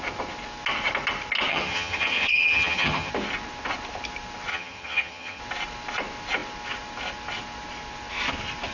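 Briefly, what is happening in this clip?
Irregular metal clicks and clinks as the front brake caliper and its mounting bolts on a Ford F-250 Super Duty are worked into place by hand over the rotor.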